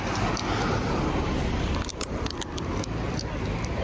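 A steady low rumble, with a quick run of sharp clicks and rustles around the middle.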